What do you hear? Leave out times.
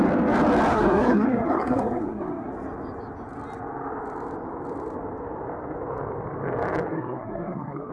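JASDF F-15J fighter jet's twin turbofan engines roaring in a low flyby and turn.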